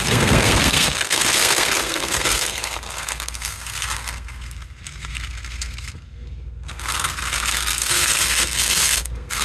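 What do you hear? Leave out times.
Thin Spectra artist tissue paper rustling and crinkling as hands lay it over inked vines on a gel plate and rub it down.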